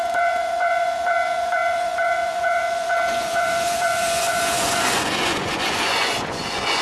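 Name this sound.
level crossing, freight train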